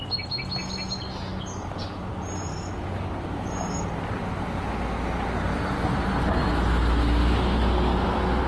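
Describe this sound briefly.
A road vehicle passes by.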